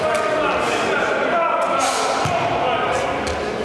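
Men's voices calling out and talking, echoing in a large sports hall, with a few sharp thuds of a futsal ball on the hard floor.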